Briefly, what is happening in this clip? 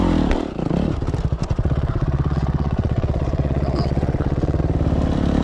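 2008 Yamaha YZ450F's single-cylinder four-stroke engine revving up and down as the dirt bike climbs a steep hill.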